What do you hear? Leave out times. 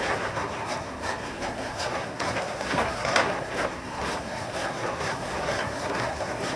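A spoon stirring and scraping pasta through a thick broccoli cream in a frying pan over a gas flame, in quick irregular strokes.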